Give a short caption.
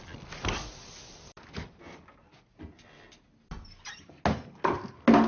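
Doors and wooden cupboards banging open and shut, with things knocked about on a counter: a string of sharp knocks and thuds.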